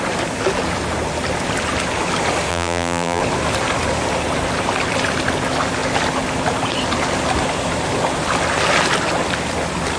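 Boat engine running steadily with a low hum under a continuous wash of rushing, splashing water.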